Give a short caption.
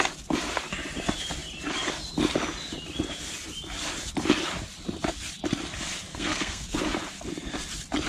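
Hands kneading and crumbling damp groundbait in a plastic bucket.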